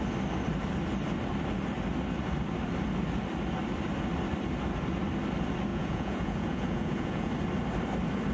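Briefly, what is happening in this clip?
Steady loud cabin roar inside a Boeing 707 in flight, from its jet engines and the airflow.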